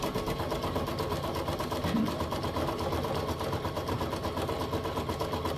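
Brother Innov-is NS1250E embroidery machine running, its needle stitching rapidly and evenly through the hooped fabric on the final outline that attaches the back liner. A short, louder knock comes about one and a half seconds in.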